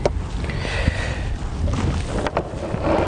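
A cast net being gathered and loaded for a throw: light rustles and a few faint clicks from the monofilament mesh and its lead line, over a steady low rumble of wind on the microphone.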